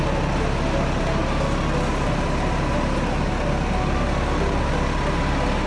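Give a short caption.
Steady street traffic noise with the diesel engines of double-decker buses running, a constant low rumble.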